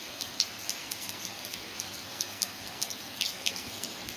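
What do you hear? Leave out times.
Heavy rain falling steadily on a stone-tiled terrace, a constant hiss with close drops ticking sharply now and then.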